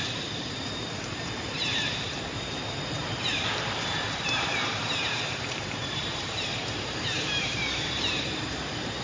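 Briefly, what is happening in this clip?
Outdoor forest ambience: a steady hiss with a constant high-pitched whine, and short falling chirps repeating in small groups.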